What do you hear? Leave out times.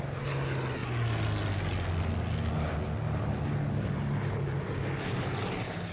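Piston-engined World War II fighter planes passing low overhead.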